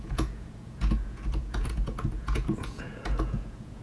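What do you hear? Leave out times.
Typing on a computer keyboard.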